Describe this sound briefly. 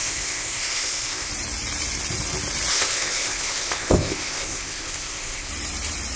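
Chicken thighs and a pompano sizzling on a charcoal grill: a steady hissing, with a few soft pops scattered through it.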